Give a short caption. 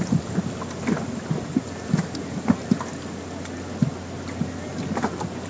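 Small waves slapping against the hull of a boat: faint, irregular knocks and taps over a low, steady wash of water and wind.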